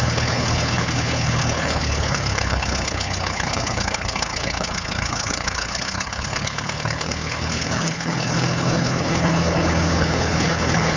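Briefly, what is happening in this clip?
Engine of a Case Dual Range tractor running as the tractor drives, its note strengthening and easing off several times as the throttle or load changes.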